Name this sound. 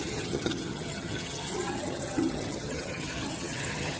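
running water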